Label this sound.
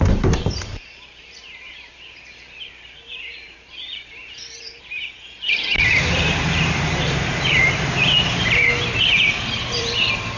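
birds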